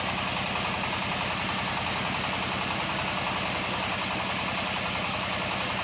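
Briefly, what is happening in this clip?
Small stationary diesel engine running steadily, driving a newly bought wood band saw during a test cut as a wooden plank is fed through the blade.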